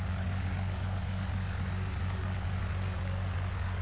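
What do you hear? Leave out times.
High-wing single-engine light plane's piston engine and propeller running steadily at ground idle, a loud, even drone that does not change.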